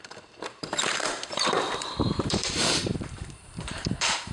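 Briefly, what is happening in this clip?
Clicks, knocks and rattles of a blind-covered door being opened and gone through.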